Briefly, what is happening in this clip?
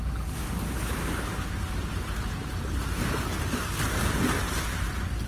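Small lake waves washing against shoreline rocks, coming in three or four swells.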